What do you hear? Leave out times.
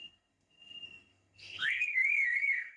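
Black-capped lory calling.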